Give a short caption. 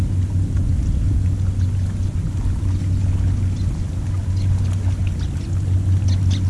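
Steady low rumble with a faint hum running through it, even in loudness throughout.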